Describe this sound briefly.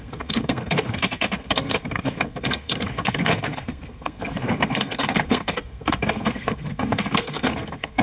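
Hand wrench working a threaded-mandrel rivet nut setting tool.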